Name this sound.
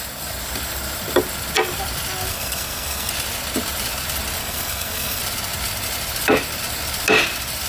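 knocking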